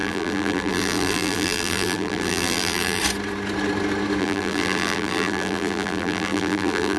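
Wood lathe running with a steady motor hum while a turning tool cuts the spinning oak handle, a rough scraping hiss. The cutting eases off after about three seconds, leaving mostly the lathe's hum.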